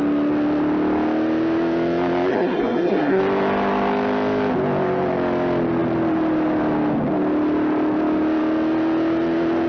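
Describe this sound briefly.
Pro Stock late-model race car's V8 engine heard from inside the cockpit at racing speed.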